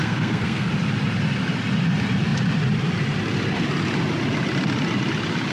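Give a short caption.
Steady rushing drone of airflow and engine inside the cabin of a Beech V35 Bonanza light plane that has lost power and is making an emergency landing.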